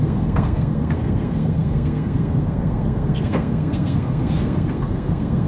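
Steady low background rumble with a few faint, short clicks, the clearest about four seconds in.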